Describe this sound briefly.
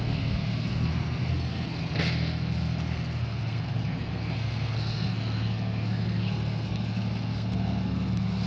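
Small powerboat engine running steadily as the boat passes on the river.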